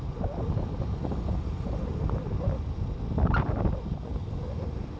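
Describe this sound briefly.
Wind buffeting the microphone over the low rumble of a vehicle travelling along a highway.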